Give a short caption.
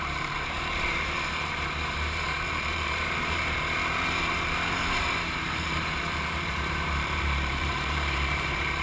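Engine of an off-road vehicle running steadily under throttle on a dirt trail, with wind and rumble on the mounted camera's microphone.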